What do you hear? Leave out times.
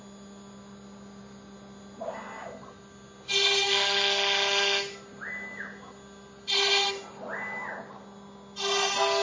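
CNC router spindle running steadily at 12,000 rpm while a 10 mm compression end mill cuts into plywood. The cutting noise is loud and comes in three stretches.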